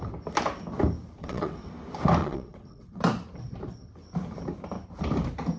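Plastic body of a DOES Toys DT 7013 kids' ride-on car knocking and creaking as an adult climbs on and settles into the seat. The car is loaded far past its 25 kg rating. The loudest knock comes about two seconds in, with a run of smaller knocks near the end.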